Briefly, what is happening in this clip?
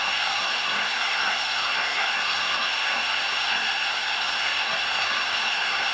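Dental LED curing light running, giving a steady hiss with a faint high tone while it cures a layer of composite.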